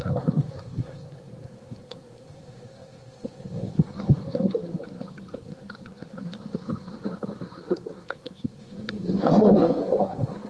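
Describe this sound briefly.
Underwater sound picked up by a phone sealed in a waterproof case.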